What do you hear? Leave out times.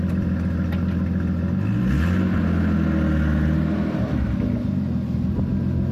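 Nissan RB25 turbocharged straight-six in a Mk1 Ford Capri idling steadily.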